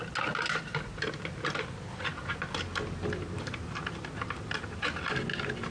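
Irregular light clicks and taps of hard plastic as a Play Arts action figure is handled and pressed onto its display base, a quick cluster in the first second and more about five seconds in.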